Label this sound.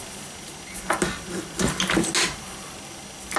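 metal shaper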